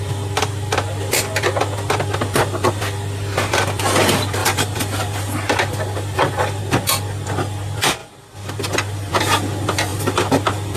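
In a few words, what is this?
printer casing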